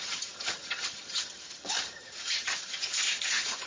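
Clear plastic bubble wrap crinkling and rustling in irregular crackles as it is pulled and torn off a box.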